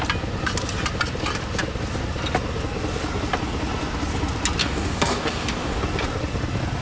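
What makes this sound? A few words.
truck engine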